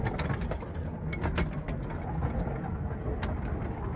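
Steady low mechanical rumble with scattered clicks and knocks over it.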